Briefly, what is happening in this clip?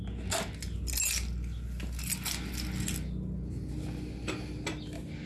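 Clicks, knocks and rattles of an e-bike's down-tube battery pack being unlatched and slid out of its frame mount, the plastic casing clattering as it is handled.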